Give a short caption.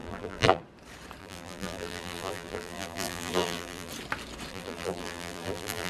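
Small kitchen knife cutting through crisp kohlrabi leaf stems and knocking on a plastic cutting board, in sharp clicks.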